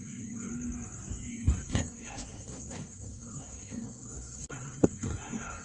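A cricket chirping steadily in a high, rapidly pulsing trill, with a few sharp knocks, two of them about one and a half seconds in and two near the end.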